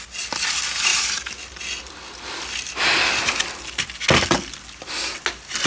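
Cardboard egg-crate flats rustling and scraping as they are handled and shifted, with a few sharp knocks about two-thirds of the way through, the loudest of them near the middle.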